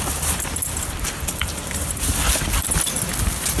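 Footsteps on grass with light scattered rustling and crackling, over a low rumble of wind on the microphone.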